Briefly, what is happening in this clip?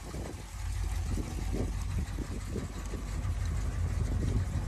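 1965 AMC Marlin's engine idling with a steady low exhaust rumble.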